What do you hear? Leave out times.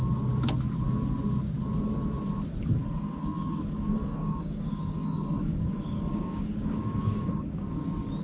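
Steady high-pitched insect chorus.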